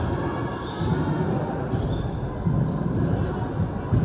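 Basketball game on a hardwood gym court: the ball bouncing as players dribble, with sneakers giving short high squeaks, over a steady din of the crowd in the echoing gym.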